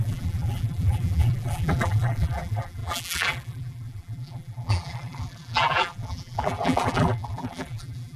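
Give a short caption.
Small hand tools scraping, dabbing and spreading filler on the leather of a loafer, a run of light scratchy ticks over a steady low hum.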